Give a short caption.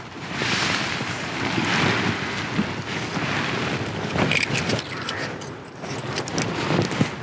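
Footsteps on woodland leaf litter and the handling of a backpacking tent: nylon fabric rustling and metal pegs clicking as it is pegged out and adjusted.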